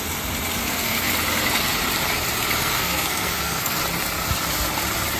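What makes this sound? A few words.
car engine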